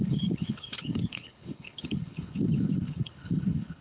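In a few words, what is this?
wind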